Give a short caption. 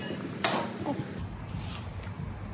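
Bajaj DTS-i Twin Spark single-cylinder motorcycle engine being started after its oil change.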